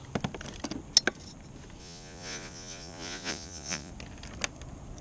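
Scattered light clicks, knocks and rattles of fishing tools and tackle being handled while rummaging through a kayak storage bag for a replacement pair of pliers, with a cluster in the first second and more a few seconds in.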